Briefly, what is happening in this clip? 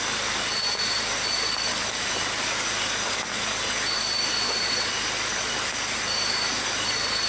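Night insect chorus in tropical rainforest.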